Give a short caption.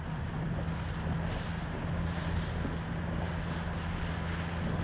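Small boat's outboard motor running steadily, with wind buffeting the microphone and water rushing past.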